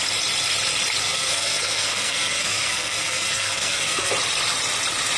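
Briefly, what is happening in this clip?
Yogurt-marinated chicken pieces sizzling steadily as they go into hot oil in an aluminium pot.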